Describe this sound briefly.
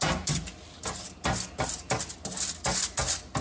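Aluminium foil on a baking tray crinkling and scraping under repeated strokes of a stick of butter being rubbed over it to grease the tray.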